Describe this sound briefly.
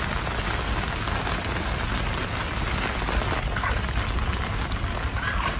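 Steady rain falling on puddled water and wet grass, with scattered single drops standing out now and then.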